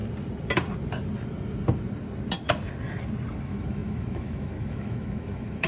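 A metal spoon stirs saucy chicken and broccoli in a stainless steel pan. It clinks and scrapes against the pan's side about seven times, several in quick pairs, over a steady low sizzle of the pan cooking.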